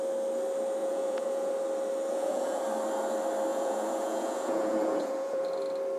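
Diesel engines of a river towboat pushing a barge, a steady drone with a constant high hum, swelling briefly about four to five seconds in.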